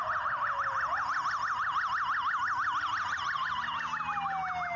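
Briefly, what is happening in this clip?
Several police sirens of a motorcade escort sounding together.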